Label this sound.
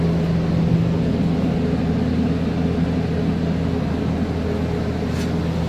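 machine hum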